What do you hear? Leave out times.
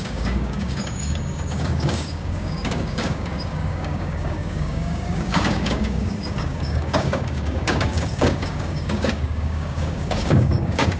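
Automated side-loader garbage truck's diesel engine running at idle, with repeated hard knocks and clatters of plastic wheeled trash carts being moved and set down.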